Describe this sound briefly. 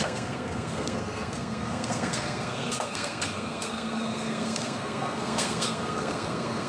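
Montpellier line 1 tram running along its track.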